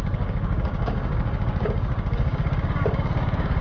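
Small motorbike engine running at low speed, a steady low putter, with faint market clatter and voices behind it.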